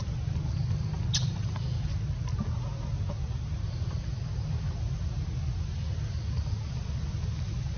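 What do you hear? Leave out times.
Outdoor background ambience.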